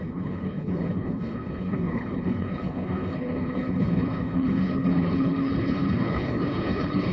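Low, steady droning rumble from a film soundtrack played through a TV's speakers, growing slowly louder.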